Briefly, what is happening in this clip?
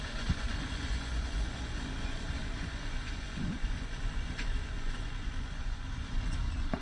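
Suzuki 600 Bandit motorcycle's inline-four engine running at low road speed, under a steady low wind rumble on the helmet microphone.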